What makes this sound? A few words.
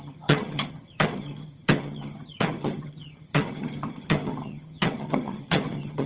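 metal strikes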